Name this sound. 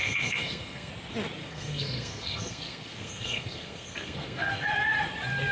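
bird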